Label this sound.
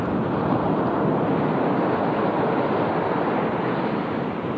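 ocean surf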